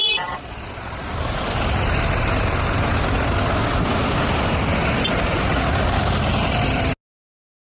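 Vehicle engines running in a road convoy, a steady low drone, with a short horn toot right at the start; the sound cuts off suddenly near the end.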